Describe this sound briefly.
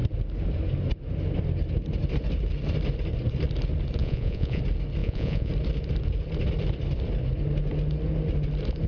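VW Passat 2.0-litre engine heard from inside the cabin, pulling hard along a dirt autocross track.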